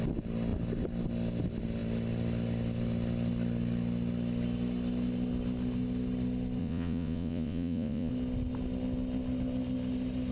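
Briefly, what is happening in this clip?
Engines of an aluminium fireboat running, with wind rumble on the microphone.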